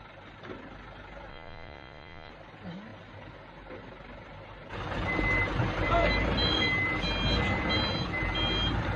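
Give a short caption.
Low rumble of a heavy truck at idle.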